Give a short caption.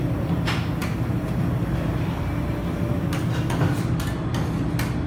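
Two metal spatulas chopping and scraping ice cream on a steel cold plate for rolled ice cream.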